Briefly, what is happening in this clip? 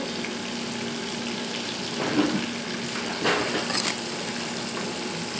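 Chicken pieces deep-frying in hot oil in a pan, a steady sizzling crackle.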